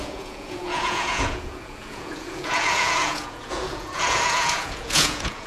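Paper towels being pulled from a wall-mounted paper towel dispenser in five short bursts of rustling, tearing paper.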